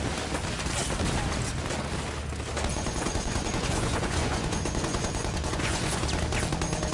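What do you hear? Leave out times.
Heavy machine-gun and rifle fire in a night battle, dense and almost unbroken.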